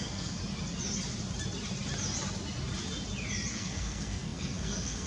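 Short high bird chirps, four or so about a second apart, one sliding down in pitch, over a steady low rumble.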